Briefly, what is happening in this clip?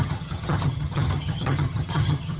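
Speed bag being punched in a fast, steady rhythm.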